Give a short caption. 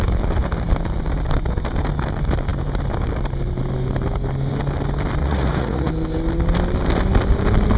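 Inline-four motorcycle engine heard from on board, its note rising and falling with throttle and gear changes, mostly buried under heavy wind rush on the microphone.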